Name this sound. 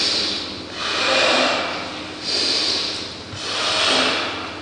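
breathing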